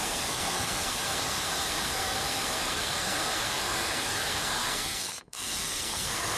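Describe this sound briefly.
Pellenc Selion battery-powered electric chainsaw cutting through a square wooden beam: a loud, steady sound of the motor and chain sawing through the wood, broken by three brief gaps.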